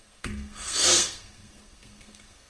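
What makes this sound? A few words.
breath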